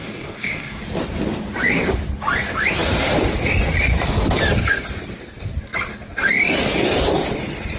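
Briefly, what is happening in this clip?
Redcat Landslide XTE 1/8-scale electric RC monster truck on a 4S LiPo, its brushless motor whining up and down in pitch as it is throttled on and off across grass.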